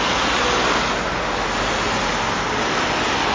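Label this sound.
road traffic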